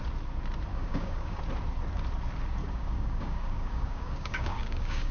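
Lorry engine and drivetrain heard from inside the cab, a steady low rumble while driving slowly, with a few light clicks and rattles, most of them about four and a half seconds in.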